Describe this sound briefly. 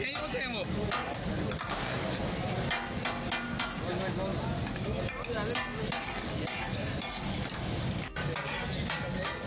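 Metal spatulas clattering and chopping on a large flat iron tawa griddle, quick irregular clanks as fish katakat is chopped and stirred. This is the 'katak-katak' clatter the dish is named for.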